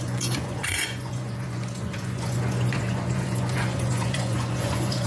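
Metal forks clinking and scraping on a ceramic plate: a sharp click just after the start and a few lighter clicks in the next second or so, over a steady low hum.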